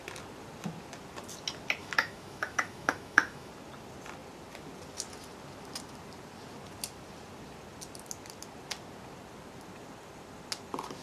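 Small, sharp clicks and light rustles of paper embellishment pieces and a clear plastic tub being handled by hand, a quick cluster of them about one and a half to two and a half seconds in, then sparser ones.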